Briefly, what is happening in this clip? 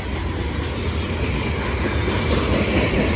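Covered hopper grain cars of a CSX freight train rolling past close by: a steady rumble, with wheels clicking over the rail joints.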